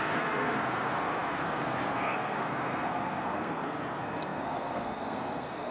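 Steady road traffic and vehicle engine noise, an even rumble and hiss that fades slightly over the seconds. A faint short high tone sounds twice, about two seconds in and near the end.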